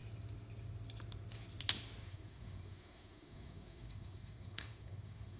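A sharp plastic click as the pineapple-shaped container is opened, then small foam beads and powder pattering into a glass dish as they are poured out, with a lighter tap near the end.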